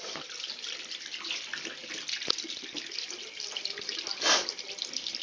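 Water running from a tap into a bathroom sink, a steady splashing rush with a louder splash about four seconds in.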